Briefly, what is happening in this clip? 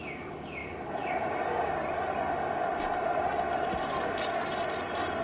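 Golf gallery crowd ambience.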